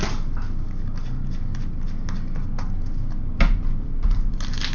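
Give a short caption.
Hockey card blaster box and its card packs being torn open by hand: wrappers crinkling and tearing in irregular bursts.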